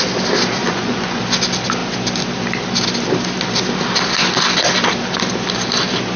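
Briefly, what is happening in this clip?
Origami paper being handled, folded and creased by hand: faint, irregular rustles and crinkles with short sharp taps as the folds are pressed down.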